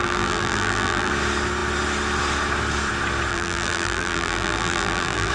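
Motorboat engine running at a steady speed, with a steady rush of water around the hull.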